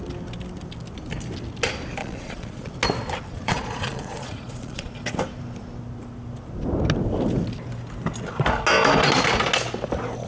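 Hard clacks of a riding deck striking pavement and stone, a few single ones early, then a rolling rumble and, about eight and a half seconds in, the loudest burst of clattering impacts.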